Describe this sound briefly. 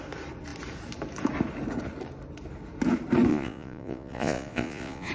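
Scattered unpacking noises: scissors cutting into a small cardboard box, with scrapes, taps and rustling as the box and packaging are handled, and some breathing from the person doing it.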